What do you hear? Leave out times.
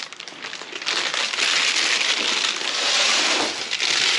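Plastic-sleeved net bags of potatoes rustling and crinkling as they are rummaged through and lifted out of a bin.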